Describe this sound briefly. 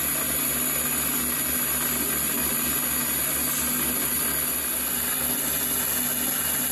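Mini lathe running while cutting brass, a steady motor hum under the noise of the cut.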